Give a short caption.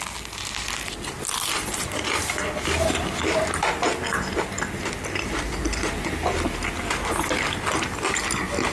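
Close-up chewing and biting of a soft bread roll filled with chicken sausage and green pepper: a steady run of small wet, crunchy mouth clicks.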